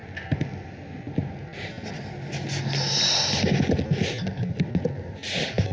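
Computer keyboard being typed on: irregular key clicks, clustered in quick runs, with two short hissing noises between them.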